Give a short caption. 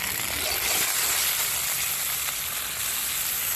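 Chicken drumsticks sizzling in grapeseed oil in a black pan over a fire.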